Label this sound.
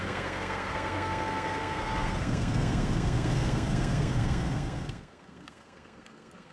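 pickup truck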